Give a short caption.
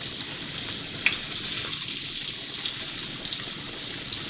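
Batter-coated fish fingers deep-frying in hot oil: a steady sizzle full of sharp crackles and pops. It swells several times as more pieces are slipped into the oil.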